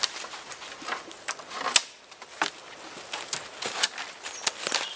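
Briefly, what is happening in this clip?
Footsteps crunching through dry leaf litter while dead branches are handled and dragged, with irregular cracks and snaps of twigs and sticks.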